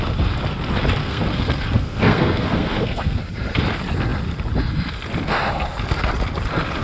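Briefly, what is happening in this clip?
Wind buffeting an action camera's microphone as a mountain bike rides fast down a dirt forest trail, over a continuous rumble of tyres on the ground.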